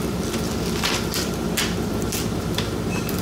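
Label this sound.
leaf stripping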